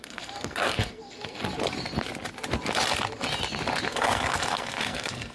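Plastic bacon packaging crinkling and crackling in irregular bursts as hands pull at it and work it open.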